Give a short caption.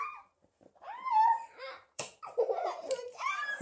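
Children laughing and squealing.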